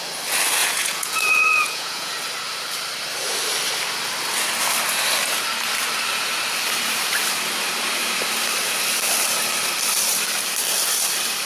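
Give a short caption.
Leaves and branches rustling and crackling as a macaque shifts its hold in a tree.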